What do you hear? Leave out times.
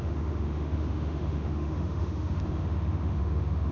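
Engine of a rice combine harvester running steadily, a continuous low hum.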